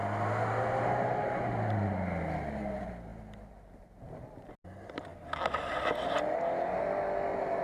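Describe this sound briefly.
Lada Niva engine as the car comes down a grassy slope.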